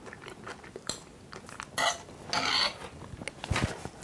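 A spoon clinking and scraping against a plate a few times, sharp taps about a second and two seconds in, with faint chewing as the food is tasted.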